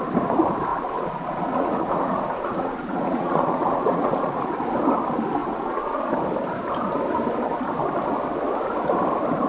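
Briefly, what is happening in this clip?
Shallow rocky stream flowing steadily, water rippling and gurgling over and around stones, with a faint steady high-pitched tone running above it.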